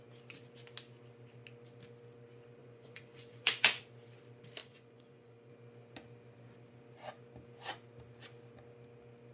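Metal spoon and a multi-tool scraper clinking and scraping while spreading wet water putty on a door, with scattered sharp metal clinks, the loudest about three and a half seconds in. A faint steady hum runs underneath.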